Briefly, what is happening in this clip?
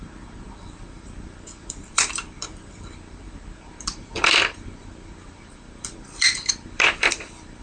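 Scissors cutting through hollow plastic Halloween chain links: a series of sharp clicks and short crunchy snaps.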